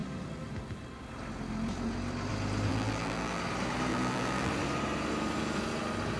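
A van and a box truck driving past one after the other, engines running, the sound growing louder from about one and a half seconds in as the truck comes close.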